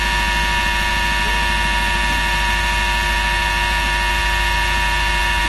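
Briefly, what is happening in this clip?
Steady electrical hum and buzz made of several unchanging tones, with no other sound standing out.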